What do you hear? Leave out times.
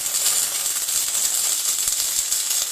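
Stick (MMA) welding arc from a twin electrode, two 2 mm rods burning together at about 160 A, laying a fillet weld on steel plate.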